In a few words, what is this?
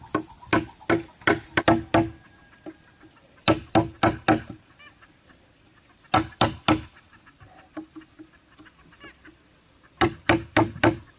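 tool strikes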